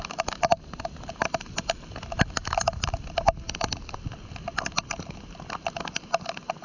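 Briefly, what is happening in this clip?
Raindrops striking the rain suit's shell right at the microphone, a dense, irregular tapping.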